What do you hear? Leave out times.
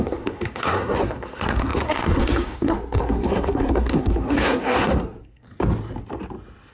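Cardboard of a wine advent calendar tearing and scraping as a perforated door is pushed open and a small wine bottle is pulled out of its slot.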